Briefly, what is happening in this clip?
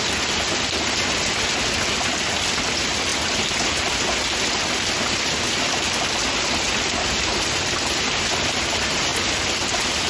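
Steady heavy rain falling, an even hiss with scattered droplet ticks and a few slightly louder drops.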